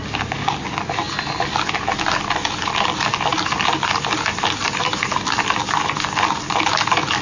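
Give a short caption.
Wire whisk beating an egg-and-milk mixture in a ceramic bowl.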